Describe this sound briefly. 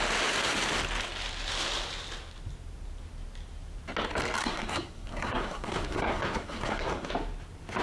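Gift tissue paper crinkling and rustling as a present is unwrapped.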